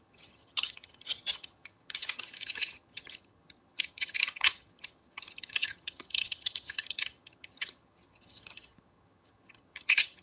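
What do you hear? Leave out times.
Hands handling the parts of a 1:24 Maisto Ferrari Enzo die-cast model kit: scattered clicks and taps of hard plastic and metal pieces set down on the mat, with denser crinkling of clear plastic packaging, such as the wheel blister tray, in the latter part.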